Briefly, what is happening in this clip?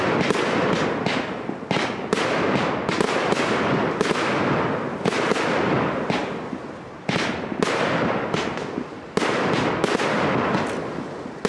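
Professional aerial fireworks display, shells bursting in the sky. A few separate bangs come first.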